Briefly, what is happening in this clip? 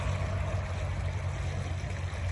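River water running, with a steady low rumble underneath.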